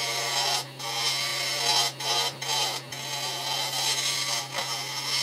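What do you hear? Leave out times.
Carbide turning tool making rounding cuts on a spinning maple blank on a Laguna Revo 15|24 wood lathe.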